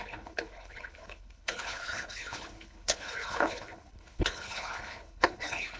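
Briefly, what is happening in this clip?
Long steel spatula scraping and clinking against a metal kadai as fried potato cubes are stirred in sizzling oil. After a short break, the spatula clinks irregularly against the pan as soybean chunks in watery gravy are stirred.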